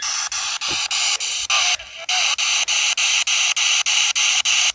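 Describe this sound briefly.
A spirit box (ITC Research Device) sweeping through radio frequencies.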